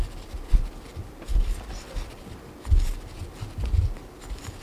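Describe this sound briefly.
Soft handling sounds of crocheting chunky blanket yarn with a metal hook: yarn drawn and rubbed over the hook and fingers.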